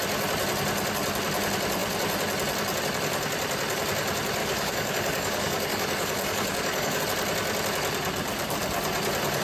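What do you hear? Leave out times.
SWF multi-needle commercial embroidery machine stitching at speed: a rapid, steady chatter of needle strokes over the hum of its drive.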